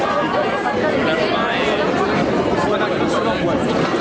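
Crowd chatter: many people talking over one another, no single voice standing out.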